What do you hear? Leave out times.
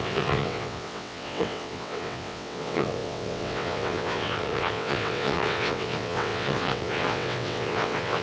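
Loose gravel crunching and crackling in many small clicks under the bike's tyres and feet on a steep gravel climb.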